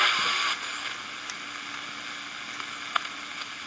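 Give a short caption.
Small portable shortwave radio's speaker hissing with static while tuned across an empty shortwave band.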